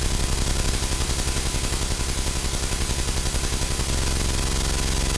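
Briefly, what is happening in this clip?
Steady low electrical hum and buzz with a fast, even pulsing.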